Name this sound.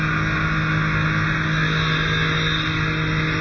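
engine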